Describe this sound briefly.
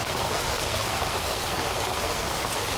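Steady rain falling: a soft, even hiss with faint scattered drop ticks.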